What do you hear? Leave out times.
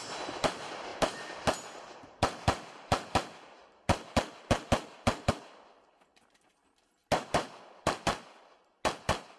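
Handgun firing in rapid strings: about thirty sharp shots in quick bursts.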